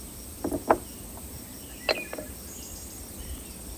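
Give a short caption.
Kitchenware being handled and set down on a wooden table.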